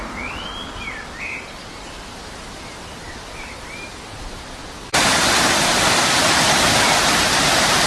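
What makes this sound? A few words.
waterfall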